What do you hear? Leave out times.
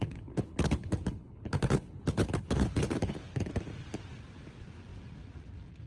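Fireworks display: a dense, rapid barrage of bursting aerial shells, bang after bang.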